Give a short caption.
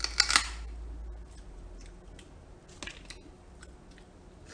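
Close-miked eating of king crab: sucking and chewing the meat out of a claw piece in a few short, wet bursts, with sharp clicks of the shell in the gloved fingers.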